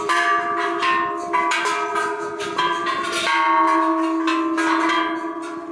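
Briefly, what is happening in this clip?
A row of large hanging temple bells rung by hand, their clappers pulled by cloth tails, one strike after another. The strikes come close together and overlap, so each bell's ringing tone runs into the next.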